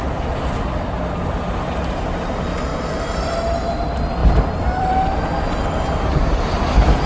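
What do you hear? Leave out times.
Commuter Cars Tango, a narrow electric car, driving at freeway speed: steady road and tyre rumble.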